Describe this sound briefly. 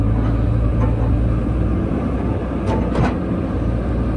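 Caterpillar 312D L excavator's diesel engine running steadily while it works its hydraulic arm and bucket and swings round.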